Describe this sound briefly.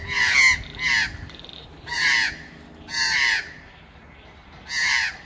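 Australian magpies giving repeated short, harsh alarm calls in quick runs as they mob a plastic owl decoy.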